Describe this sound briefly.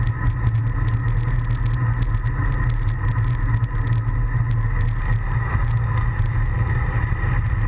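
Road bike riding at speed, heard through a camera mounted low on the bike: a loud, steady deep rumble of road and wind noise.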